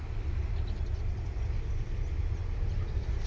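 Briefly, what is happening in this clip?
Outdoor ambience: a steady low rumble of wind buffeting the microphone, with scattered short bird chirps, a couple of little rising whistles and faint high ticks.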